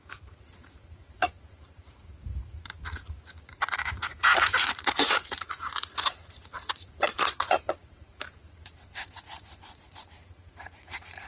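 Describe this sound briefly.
Banana flower's tough outer bracts being peeled and torn off by hand: crisp tearing and snapping in scattered short bursts with quiet gaps between.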